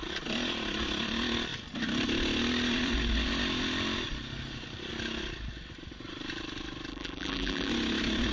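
Yamaha dirt bike engine running on a rough uphill trail, with the throttle opened and eased. It is louder from about one and a half to three and a half seconds in, drops away for a few seconds, then picks up again near the end.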